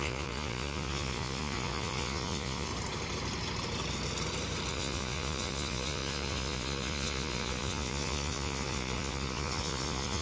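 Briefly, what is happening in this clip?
BA Swallow light aircraft's piston engine catching on a hand-swung propeller.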